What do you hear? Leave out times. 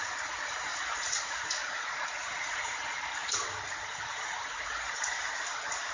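Heavy rain falling steadily: an even hiss with frequent sharp drip clicks from drops striking nearby surfaces.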